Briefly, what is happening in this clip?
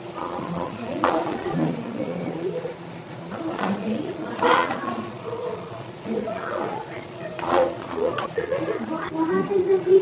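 A steel perforated skimmer knocking against the metal frying pan as fried gulab jamuns are scooped out.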